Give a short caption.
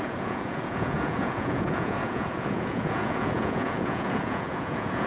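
Loud wind rush on the microphone aboard a moving boat over choppy sea, rising and falling a little, with the low rumble of the boat and water beneath it.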